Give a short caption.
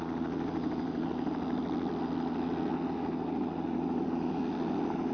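Bell 206 JetRanger helicopter's single turbine engine and two-bladed rotor, flying a low crop-spraying pass.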